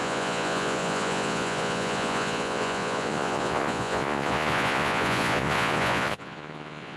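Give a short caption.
UH-60L Black Hawk helicopter's rotor and twin turboshaft engines running loud as it flies overhead.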